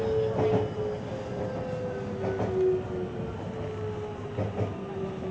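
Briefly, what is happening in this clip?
Series 521 electric train slowing down, heard from inside a motor car: the traction motors and inverter whine with a slowly falling pitch as the train brakes, over steady running noise. The wheels click over rail joints a few times.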